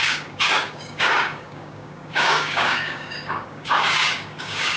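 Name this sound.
puzzle pieces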